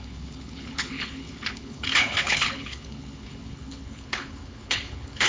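Stainless steel plate and utensils clanking and scraping against a steel karahi as the hot baking plate is lifted out: single sharp clanks, with a burst of rattling clatter about one and a half seconds in. A low steady hum runs underneath.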